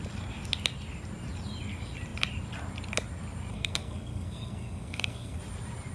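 Cat crunching dry kibble: irregular sharp crunches, about seven of them, over a steady low background rumble.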